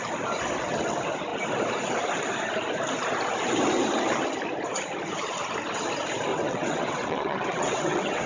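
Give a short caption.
Steady noise of an indoor swimming pool hall, with water sloshing and splashing from swimmers in the lanes.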